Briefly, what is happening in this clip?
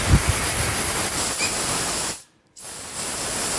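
Compressed-air blow gun on a workshop airline blasting air through Honda C90 carburettor parts to clear dirt from the jets and passages: four loud hisses of air with short breaks between them, the third one brief.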